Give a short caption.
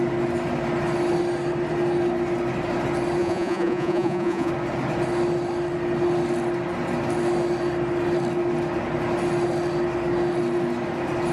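Electric-driven G&E metal shaper running steadily.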